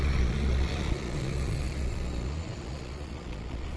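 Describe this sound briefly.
VDL Citea city bus driving past at close range.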